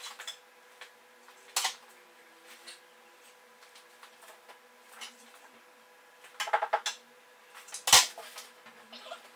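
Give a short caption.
Knocks, clatter and scrapes of MDF boards and tools being handled and stood against a wall.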